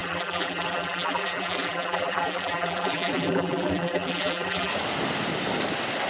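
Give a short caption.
Rail-mounted ballast cleaning machinery working on the track: a steady, unbroken mechanical noise and hiss with a faint high whine running through it.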